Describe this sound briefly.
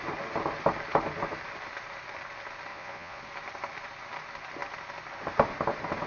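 Frozen mixed vegetables frying in hot oil in a stainless steel skillet, sizzling and crackling with sharp pops.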